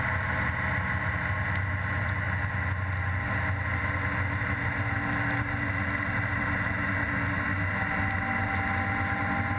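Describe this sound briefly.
Honda Gold Wing GL1800's flat-six engine running steadily at cruising speed, mixed with a constant hiss from the tyres on the wet pavement. A faint whine drifts slowly up and down in pitch as the speed changes.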